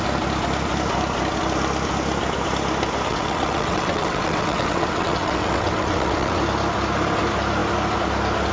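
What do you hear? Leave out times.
1961 Farmall 504 tractor engine idling steadily, warming up after a cold start.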